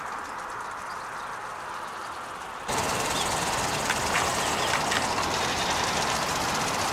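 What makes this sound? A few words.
horse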